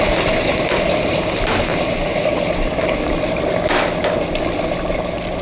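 Liquid nitrogen boiling off with a steady sizzling hiss around an aluminum tube immersed in it to chill it; the hiss slowly fades as the boiling subsides. A few light clicks, the sharpest about three and a half seconds in.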